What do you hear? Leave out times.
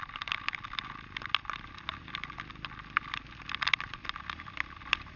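Dirt bike ride heard from a helmet camera: the engine muffled and indistinct under a constant, irregular rattle of clicks and knocks from the rough trail.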